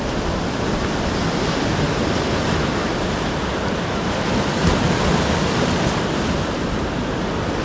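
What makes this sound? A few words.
ocean waves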